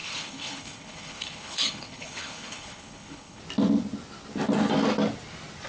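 Handling noises from a stretched canvas being picked up and moved. A light click comes about one and a half seconds in. A sharper knock follows about three and a half seconds in, then a short rattling scrape as the canvas is gripped and shifted on its plastic supports.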